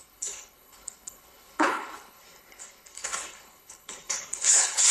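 Light metallic clinks and a sharp knock as a Metabo cordless drill's hex bit is fitted onto the bolt head of a steel frame-bench clamp, then a short, louder rasping burst about five seconds in.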